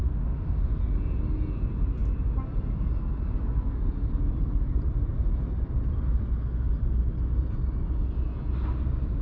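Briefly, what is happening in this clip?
Steady low outdoor rumble, strongest in the deep bass and unbroken throughout, as of wind on the microphone or far-off traffic.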